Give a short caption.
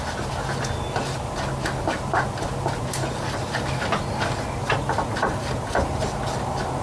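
Two-part epoxy being stirred by hand in a small cup.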